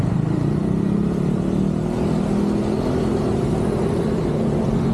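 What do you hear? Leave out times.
Roadside traffic: a constant low rumble.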